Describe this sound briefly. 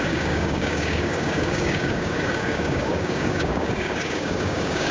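TranzAlpine passenger train running, heard from aboard: a steady rumble and rush of wheels on rails, with scattered clicks and a faint high steady whine.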